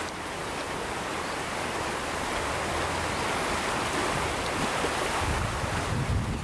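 Creek riffle rushing over rocks, a steady wash of moving water. Near the end a low rumble of wind on the microphone joins it.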